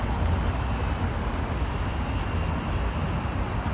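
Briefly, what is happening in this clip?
A steady low rumble with no distinct tones.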